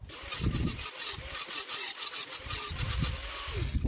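Steady rasping scrape, like a saw or rasp working through material, made of rapid fine strokes; it starts just after the beginning and stops about three and a half seconds later, with a few low knocks underneath.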